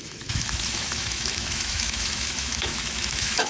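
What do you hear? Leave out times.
Chicken thighs sizzling in hot oil in a cast-iron skillet, with a few sharp clicks and knocks along the way.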